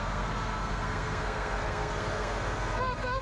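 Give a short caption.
Semi-truck diesel engine idling steadily.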